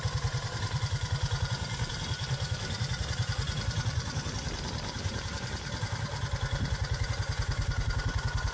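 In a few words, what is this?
ATV engine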